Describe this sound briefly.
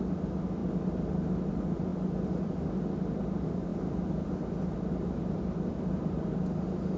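Car engine idling steadily, heard from inside the stopped car.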